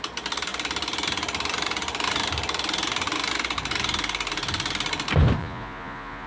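Rapid, steady mechanical clicking, like a ratchet being worked, for about five and a half seconds, ending in one loud thump; a low hum follows.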